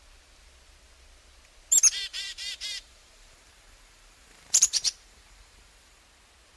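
Black-capped chickadee calling: a chick-a-dee call with high opening notes and a string of repeated dee notes about one and a half seconds in, then a few short, high notes about four and a half seconds in.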